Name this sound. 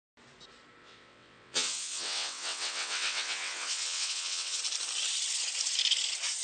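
steam cleaner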